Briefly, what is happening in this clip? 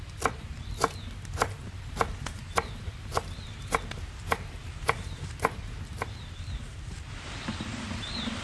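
A large knife chopping vegetables on a wooden board.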